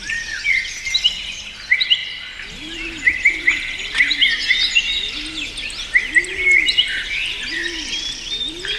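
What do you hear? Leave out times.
A busy chorus of songbirds chirping and trilling, many short high calls overlapping throughout.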